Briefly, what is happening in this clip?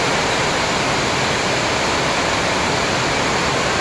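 A steady, even rushing hiss with no distinct hits or voices standing out of it.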